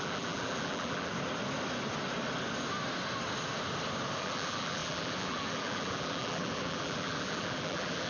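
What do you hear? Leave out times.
SEPECAT Jaguar jets' Adour turbofan engines running on the ground.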